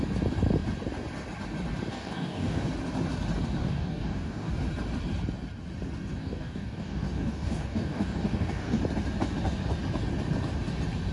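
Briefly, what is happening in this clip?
Covered hopper cars of a BNSF freight grain train rolling past close by: a steady rumble of steel wheels on the rails.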